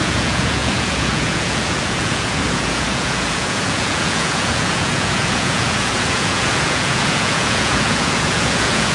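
Surf breaking and washing up a sandy beach, heard as a steady, even hiss of sea noise.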